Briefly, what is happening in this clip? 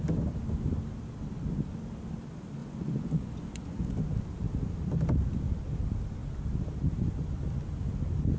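Wind buffeting the camera microphone, a low rumble that rises and falls in gusts, with a few sharp light knocks.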